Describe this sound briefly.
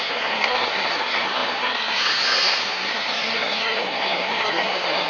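Steady rushing noise of storm wind and heavy seas against a cargo ship, heard from inside the wheelhouse.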